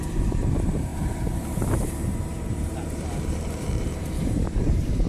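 Wind rumbling on the microphone: a continuous, uneven low rumble with a faint steady hum and thin high tone beneath it.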